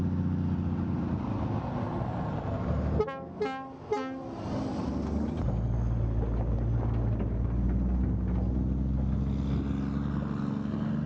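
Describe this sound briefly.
Scania lorry's diesel engine running steadily as it drives along a dirt track.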